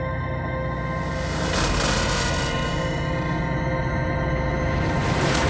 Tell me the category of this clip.
Sound effects > Other